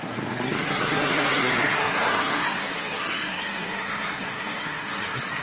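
Roadside traffic noise: a vehicle passing, swelling to its loudest about two seconds in and then fading under a steady hiss of road noise.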